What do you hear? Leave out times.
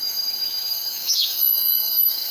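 Forest insects droning steadily at a high pitch.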